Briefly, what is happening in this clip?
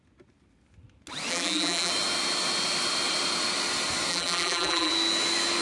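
Electric air blower running with its hose pushed into the engine's oil filter mount, blowing the remaining oil out of the engine after draining.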